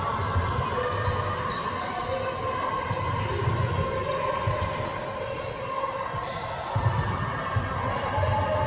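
Basketball game in play in a large echoing sports hall: a ball bouncing on the wooden court, trainers squeaking and players' footfalls, with occasional calls from players.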